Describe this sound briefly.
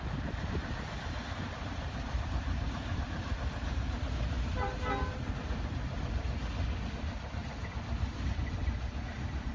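Diesel-electric locomotives of the 44 and GM classes pulling a grain train away from a stop, their engines running under power in a steady deep rumble as the consist passes.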